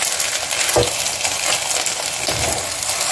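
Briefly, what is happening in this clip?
Food sizzling in a pan, a steady hiss, with occasional sharp clicks of a utensil against the pan.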